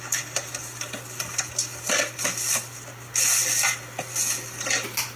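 Kitchen handling sounds: light clicks and knocks of containers and utensils being moved, with a sharper knock about two seconds in and a brief hissing rustle around three and a half seconds, over a steady low hum.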